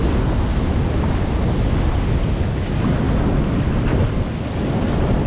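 Ocean surf washing on a rocky shore, with wind buffeting the microphone.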